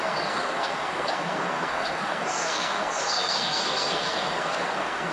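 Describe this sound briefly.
Steady rush of flowing river water.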